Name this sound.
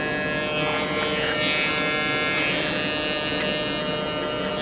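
hair clippers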